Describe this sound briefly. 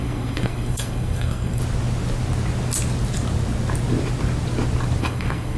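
Close-up mouth sounds of a person eating boiled snow crab meat.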